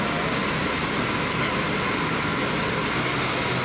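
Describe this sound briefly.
Steady noise of a commercial kitchen's extractor hood fans running, with a constant hum under it.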